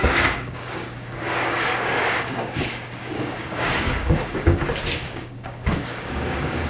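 Cardboard box being handled and opened: flaps scraping and rubbing as a molded pulp packing tray slides out, with a few dull knocks.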